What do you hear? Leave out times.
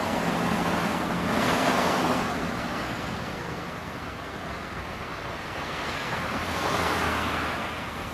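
Passing road traffic.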